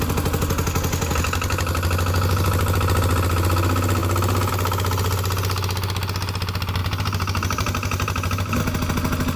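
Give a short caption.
Two-wheel walking tractor's single-cylinder diesel engine running steadily with a low, rapid chug while under load, pulling a trailer loaded with cassava over rough field soil.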